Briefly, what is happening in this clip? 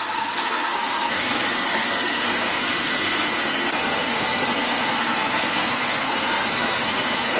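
Iskander-M missile launcher vehicle running, a loud steady mechanical noise with faint high whines, while its erector arm raises the missile.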